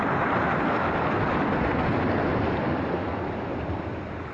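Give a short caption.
Small waves breaking and washing up a gravelly beach.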